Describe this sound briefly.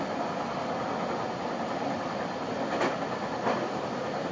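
Steady ride noise inside a moving GO Transit commuter train coach: an even rumble of wheels on rails.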